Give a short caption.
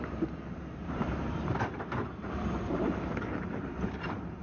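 Diesel engines of a crawler excavator and a single-drum vibratory roller running steadily under load as the excavator's bucket pushes the roller up a rough gravel road.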